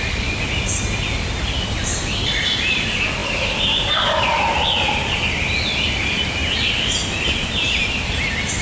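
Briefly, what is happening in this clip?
Wild turkeys gobbling at dawn, repeatedly.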